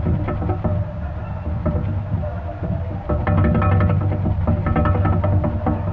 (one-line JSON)
{"title": "24 West Chiltern - Brookes Banner Flapping", "date": "2019-02-11 15:15:00", "description": "Waiting for students to return from a field recording exercise and finding the natural 'flapping' frequency of an advertising banner I'm sat next to in the cafe area. Mono contact mic recording (AKG C411) with SD MixPre6.", "latitude": "51.75", "longitude": "-1.22", "altitude": "98", "timezone": "GMT+1"}